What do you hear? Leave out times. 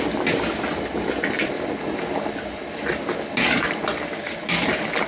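Chicken curry bubbling at a boil in a large metal pot, with a few sharp clacks of a ladle against the pot.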